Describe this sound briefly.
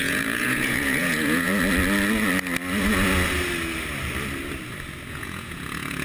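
250 KTM motocross bike's engine, heard onboard while it is ridden hard on a dirt track. The pitch climbs and falls again and again as the throttle is opened and closed.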